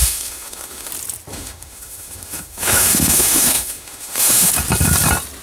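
Dry leaves, twigs and rubble crunching loudly underfoot in three separate bursts, with a dull thump at the end of the first.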